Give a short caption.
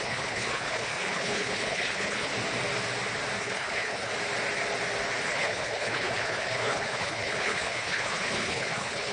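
Three-rail O-gauge model trains running around the layout track: a steady whirring rumble of the locomotive motors and wheels on the rails.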